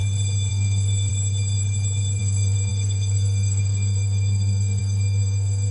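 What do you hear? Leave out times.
Electric bell ringing continuously inside a glass bell jar over the steady low hum of a vacuum pump.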